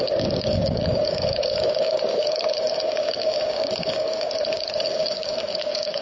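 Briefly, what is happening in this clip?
Muffled underwater water noise from a camera held below the surface while snorkeling. Irregular low rumbling surges of moving water come and go over a steady hum and a faint high hiss.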